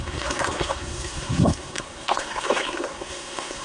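Canoe paddle stroke pulling through calm water about one and a half seconds in, with drips and small splashes around it.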